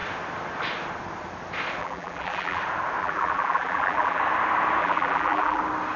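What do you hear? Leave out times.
Flyer electric trolley bus moving off along the street.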